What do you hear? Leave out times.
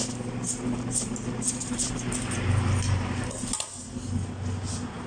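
Scissors snipping and working through a paper ribbon, a run of short crisp snips, over a steady low hum.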